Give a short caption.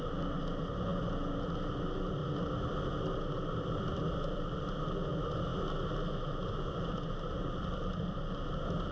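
Eliminator 31 XO Speedster performance powerboat running flat out at around 70 mph, a loud, steady engine drone mixed with rushing wind and water.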